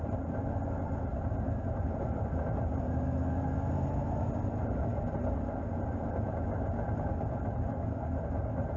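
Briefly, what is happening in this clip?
B-Modified dirt-track race car's engine running loudly and steadily, heard from inside the cockpit as the car drives around the track.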